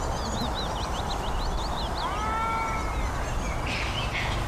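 Birds singing: a quick run of high chirps in the first second, then a few longer gliding whistled notes about two and a half seconds in, over a steady low background rumble.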